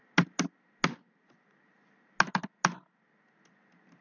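Computer keyboard keys being typed: a handful of separate keystroke clicks in two short groups, three in the first second and four more around two and a half to three seconds in.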